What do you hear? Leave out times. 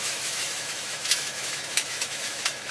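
Steady low hum of a semi truck idling, heard from inside the sleeper cab.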